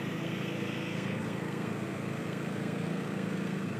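Diesel engines of two tractors, a John Deere and a Sonalika, running hard and steady under full load as they pull against each other in a tractor tug-of-war.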